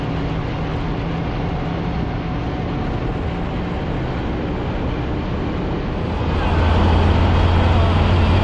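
Motor vehicle engine running with steady road noise; about six and a half seconds in it grows louder, with a deeper, stronger engine hum.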